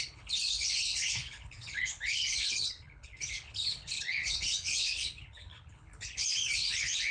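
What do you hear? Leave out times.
A cage of lovebirds chattering.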